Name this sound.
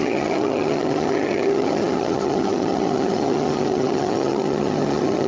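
subway train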